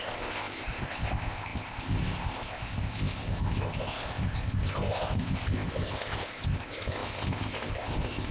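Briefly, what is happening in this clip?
Wind rumbling on the microphone over small waves lapping on a gravel shore.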